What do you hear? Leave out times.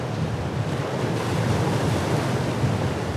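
Surf breaking and washing over rock jetty, a steady rushing noise, with wind on the microphone.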